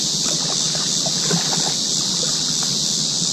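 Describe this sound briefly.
Cicadas droning in a steady, high-pitched chorus with a fast pulsing buzz, and a few faint clicks.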